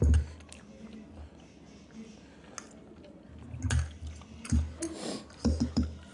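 Metal forks and spoons clinking and scraping against ceramic bowls and a plate while people eat noodles. A dull knock on the table about two-thirds of half a second in is the loudest sound. The clinks come thicker in the second half.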